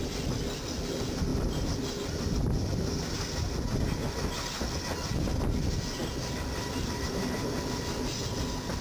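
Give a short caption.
Steam-hauled heritage train running along the line, its wheels clattering over the rail joints, with wind buffeting the microphone.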